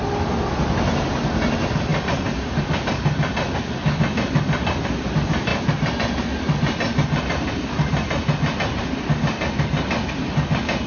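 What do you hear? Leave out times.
Coaches of an express passenger train running past at speed, wheels clattering over rail joints in a fast, steady clickety-clack.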